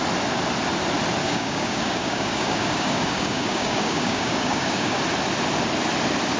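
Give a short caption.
River in flood rushing over a weir and churning as whitewater below it: a loud, steady rush of water.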